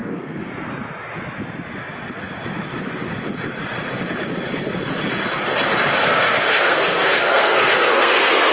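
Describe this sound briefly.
Airbus A330 jet engines as the airliner lands.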